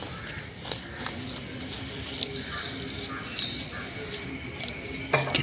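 Scattered bird calls over a steady high-pitched whine, with a few faint clicks.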